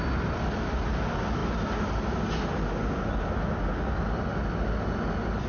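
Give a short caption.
Steady low mechanical rumble aboard a car ferry.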